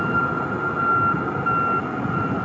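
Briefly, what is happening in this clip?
A machinery warning alarm beeping over and over, a high pulsing tone, over the steady low rumble of heavy port machinery.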